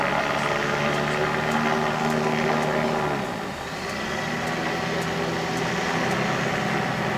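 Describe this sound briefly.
Rotax 912 four-cylinder aircraft engines and their propellers droning steadily overhead.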